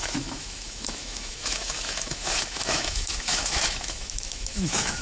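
Leaves of a dense vine rustling and a plastic bag crinkling as produce is picked by hand, with scattered small snaps and clicks.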